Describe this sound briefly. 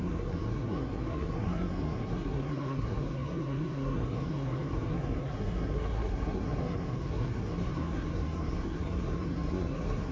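Helicopter running in flight: a steady, loud engine and rotor drone with a constant high whine.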